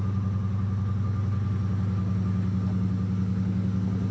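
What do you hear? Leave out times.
Class 55 Deltic diesel locomotive 'Royal Scots Grey' with its twin Napier Deltic two-stroke diesel engines running, a steady low drone that holds one pitch throughout.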